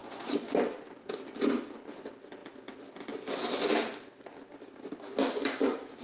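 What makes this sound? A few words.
dog chewing cardboard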